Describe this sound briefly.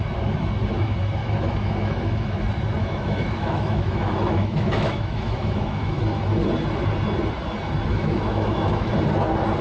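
Passenger train running along the track, heard from its rear cab: a steady low rumble.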